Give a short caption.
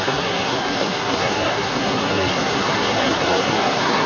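Heavy rain pouring steadily onto a paved plaza and shelter roofs, a dense even hiss.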